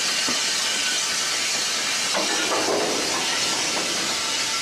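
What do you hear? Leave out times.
Steady hiss of escaping steam from RSH National Coal Board No.49, a saddle-tank steam locomotive.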